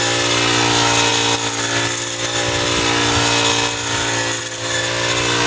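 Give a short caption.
Small two-stroke petrol engine of a backpack brush cutter with a wheat-reaping blade, running at high speed while cutting standing wheat.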